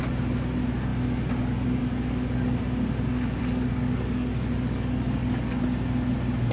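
Stick (SMAW) welding arc crackling and hissing steadily as a bead is laid on a steel rail in the flat position, with a few small pops, over a steady low machine hum.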